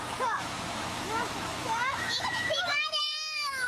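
A young child's high-pitched voice: short sounds, then a held note and a longer wavering call near the end, over a steady hiss.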